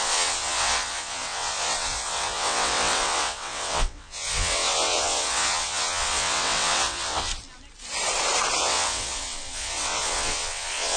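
Ocean surf washing in and out in long swells, each surge rising to a rushing hiss and falling away about every four seconds.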